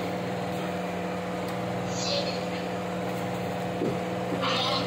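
Steady electrical hum, with faint handling noises as artificial flower stems are worked into a vase, including a sharp click about four seconds in.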